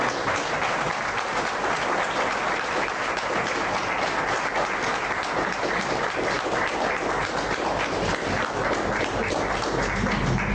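Audience applauding: a steady round of clapping that dies away near the end.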